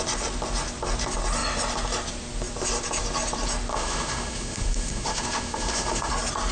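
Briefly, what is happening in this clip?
Two wooden pencils writing on paper, a soft, irregular scratching of pencil strokes.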